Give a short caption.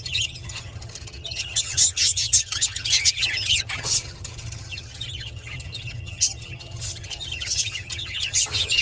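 Lutino budgerigars chattering and warbling in bursts of quick, high chirps, the budgie sounds given as a mating call. A steady low hum runs underneath.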